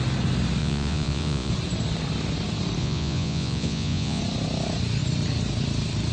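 Steady low rumbling noise with no clear strokes or tones.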